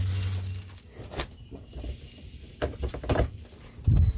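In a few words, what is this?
electric smoker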